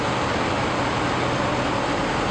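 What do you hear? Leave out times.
Light propeller plane's engine and propeller droning steadily, heard inside the cockpit on final approach to landing.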